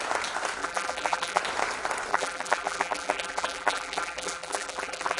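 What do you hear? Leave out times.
Applause.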